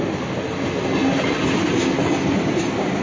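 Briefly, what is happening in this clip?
SBB double-deck electric commuter train rolling past, its wheels clicking over rail joints a few times.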